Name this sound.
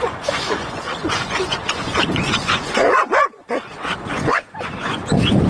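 dog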